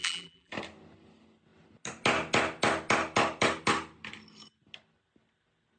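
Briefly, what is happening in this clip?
Quick hammer blows on metal as a steel shaft is driven into a machine housing.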